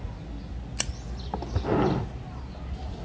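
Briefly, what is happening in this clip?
Small scissors snipping the leaves off a dwarf jade (Portulacaria afra) stem.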